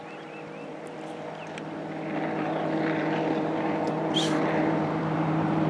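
Mercury 150 XR6 V6 two-stroke outboard on a bass boat running at high speed across open water. Its steady engine note grows louder as the boat approaches.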